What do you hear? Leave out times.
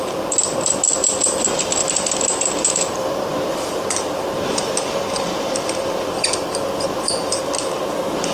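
Steel parts of an FD Grip A-type rebar coupler clicking and scraping in the hands as a threaded stud is screwed into its sleeves.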